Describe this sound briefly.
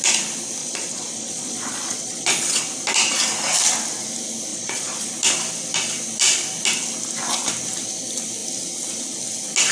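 A spoon stirring and tossing spaghetti with tomato sauce in a metal pot. Irregular scrapes and knocks against the pot sound over a steady faint hiss.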